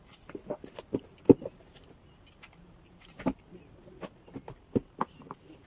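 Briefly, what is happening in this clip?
Hands at work with a hot glue gun and pieces of bark: irregular light taps, clicks and rustles as things are picked up, set down and pressed into place.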